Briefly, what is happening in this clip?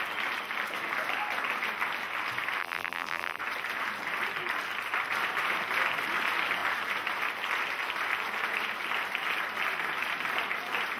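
Audience applauding steadily after a wind band's performance.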